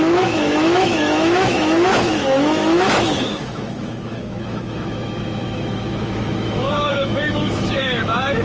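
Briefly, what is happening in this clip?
Drift car's engine heard from inside the cabin. It revs up in a few rising sweeps.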